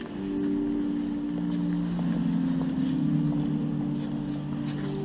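Church organ playing slow, sustained chords in the low-middle register, the held notes shifting every second or two.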